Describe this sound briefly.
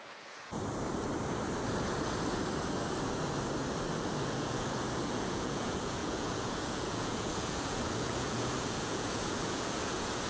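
Breaking ocean surf.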